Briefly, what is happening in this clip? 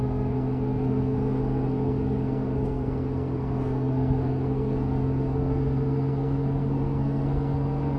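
BMW K 1600 GT's inline-six engine running under way at steady riding speed.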